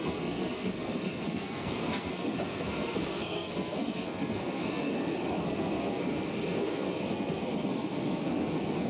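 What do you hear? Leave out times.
Indian Railways passenger coaches rolling slowly past along the platform with a steady rumble.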